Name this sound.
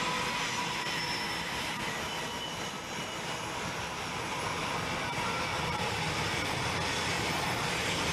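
freight train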